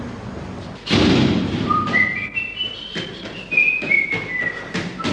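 A man whistling a cheerful tune in short notes that step up and down, with regular footsteps on tiled stairs. A loud thud about a second in.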